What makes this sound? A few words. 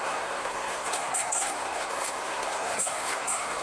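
songbird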